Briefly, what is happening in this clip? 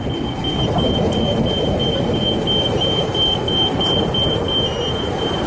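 Dolphin One D5 electric unicycle running fast over pavement: steady tyre and wind rush, with a thin high-pitched whine held almost throughout.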